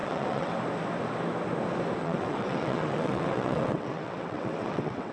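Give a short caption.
EMD SW1500/MP15 switcher locomotives' diesel engines running as a loaded hopper train rolls slowly over a steel bridge, with steady rail and wheel noise.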